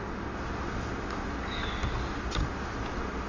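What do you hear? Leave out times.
Typing on a computer keyboard.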